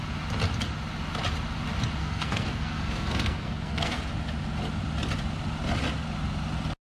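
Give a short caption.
Concrete mixer truck's diesel engine running steadily with a constant low hum while wet concrete comes down the chute, with repeated short scrapes of hand tools working the concrete.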